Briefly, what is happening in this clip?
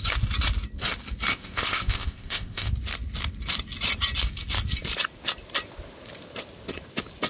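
Cleaver blade scraping the scales off a snakehead fish on a wooden chopping block.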